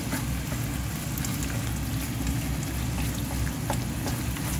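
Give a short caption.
A wooden spatula stirring and scraping saucy stir-fried food in a nonstick frying pan, with scattered light clicks and scrapes, over a steady low rumble.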